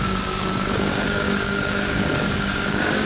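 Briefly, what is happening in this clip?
The twin electric motors and propellers of a Multiplex Twinstar II RC plane running in flight, picked up onboard with wind rush.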